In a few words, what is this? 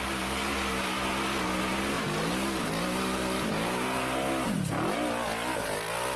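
UTV engine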